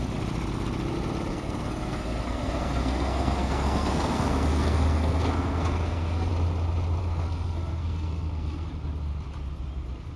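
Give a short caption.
Engines of WWII German military vehicles passing one after another on a dirt track: a VW Kübelwagen, a large Wehrmacht half-track and a VW Schwimmwagen.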